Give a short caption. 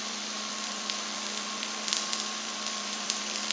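MIG welding arc on 0.035 wire, run uphill on a vertical steel joint.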